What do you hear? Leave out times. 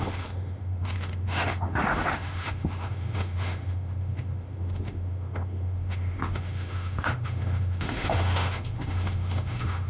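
Packaging being handled.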